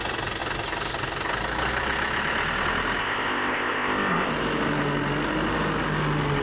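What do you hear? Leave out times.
Diesel engine of a loaded dump truck running at low speed on a dirt track.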